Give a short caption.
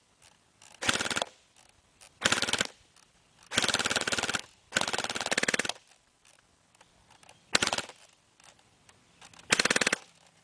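All-metal SRC airsoft M4 electric gun, wired to a motor scooter battery, firing full-auto in about twenty bursts.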